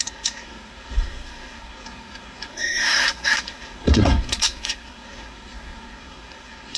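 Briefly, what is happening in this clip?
Small rivets and Kydex parts handled and fitted together on a cutting mat.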